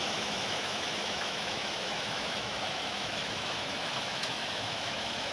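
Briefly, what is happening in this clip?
Water rushing steadily down a small stone channel and cascade and churning through the paddles of a turning wooden water wheel.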